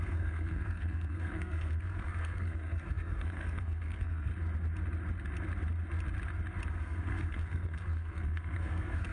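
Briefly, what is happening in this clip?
Steady low rumble of wind buffeting and road vibration picked up by a seat-post-mounted GoPro Hero 2 on a moving bicycle.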